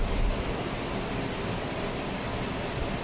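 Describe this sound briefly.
Steady hiss of classroom room noise.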